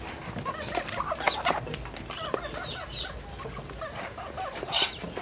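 Farm poultry calling in many short chirps, with a few sharp taps.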